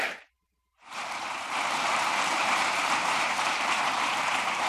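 Audience applauding. The applause drops out completely for about half a second just after the start, then comes back and carries on steadily.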